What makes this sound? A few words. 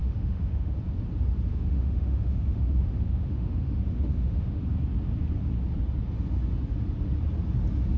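car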